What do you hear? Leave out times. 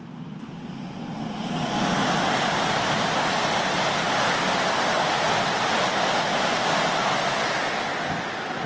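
Velaro high-speed train passing a station platform at full speed without stopping.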